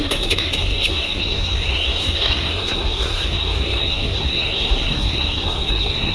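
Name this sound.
insects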